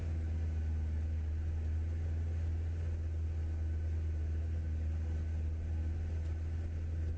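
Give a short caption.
Land Rover Defender engine running steadily as the 4x4 drives slowly along a dirt lane: a strong, steady low drone.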